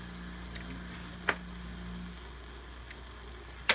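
Steady low electrical-sounding hum with a few small sharp clicks of a hand instrument against a stone dental cast as a wax bite rim is trimmed, and a sharper knock near the end as the cast is set down on the bench.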